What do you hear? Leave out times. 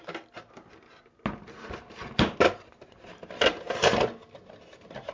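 The outer case shell of a Synology DS920+ NAS being slid along and fitted back over the chassis.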